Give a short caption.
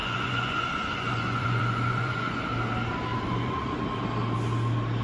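New York City subway train running with a steady low hum and a high whine.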